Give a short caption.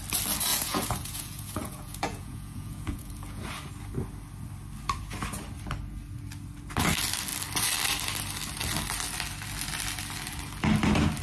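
Pancake frying in oil in a pan: sizzling that comes and goes in bursts, with a few sharp knocks of a wooden spatula against the pan.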